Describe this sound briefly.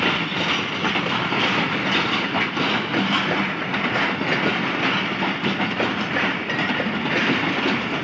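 Diesel locomotive passing under power.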